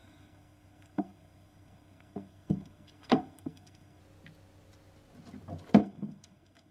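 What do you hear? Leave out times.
Big-headed turtle moving about in a glass aquarium.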